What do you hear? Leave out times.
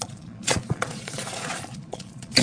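Hands squeezing and kneading slime: wet squishing with many sharp pops and crackles of air pockets and beads.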